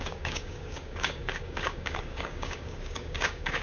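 A deck of tarot cards being shuffled by hand, giving a quiet run of irregular card clicks and flicks, a few each second.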